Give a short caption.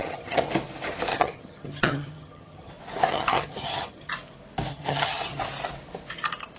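A taped cardboard box being opened and unpacked by hand: cardboard and packing rustling and scraping, with scattered light knocks and clicks as the contents are handled.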